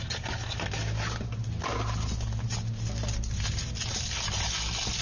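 Handling a small cardboard box and a foil-wrapped chocolate egg: scattered taps and rustles of cardboard, then denser crinkling of thin foil as it is peeled off the egg near the end.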